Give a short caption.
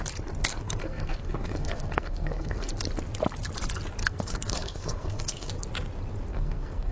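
Close-miked eating of large prawns: shells cracking and being peeled off by hand, with biting, chewing and wet mouth noises. Many small irregular crackles and clicks throughout.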